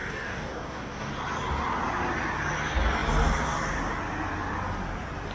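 Street traffic: a car passing, its tyre and engine noise swelling and fading about one and a half to three and a half seconds in, over a steady background of city traffic.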